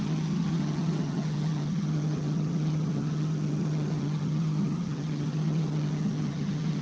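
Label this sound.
motorboat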